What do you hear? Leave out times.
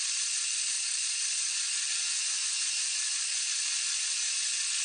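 FYD-32 milling machine with its cutter taking a steady cut in a C45 steel bar: an even, high hissing cutting noise with faint thin whining tones, unchanging throughout.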